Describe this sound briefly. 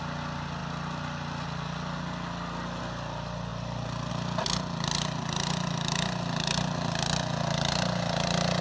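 Snowblower engine running steadily.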